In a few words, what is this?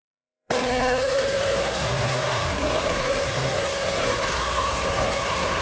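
meme sound clip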